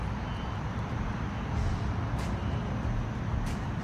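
Steady low outdoor rumble, with two short sharp clicks about two and a half and three and a half seconds in.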